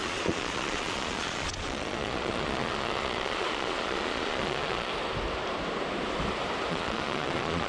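Water rushing steadily over a shallow weir, a continuous even rush of falling water.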